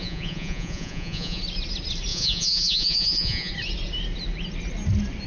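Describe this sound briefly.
Small birds chirping.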